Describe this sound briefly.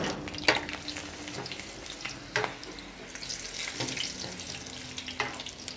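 Dried black chiles (chiles negros) sizzling faintly as they toast in a little hot oil in an enamel pan. Scattered small clicks and scrapes come from an enamel spoon turning them against the pan.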